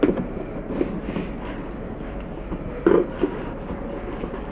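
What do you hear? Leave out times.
Cardboard shoebox being opened and the shoes inside handled: a few short knocks and rustles.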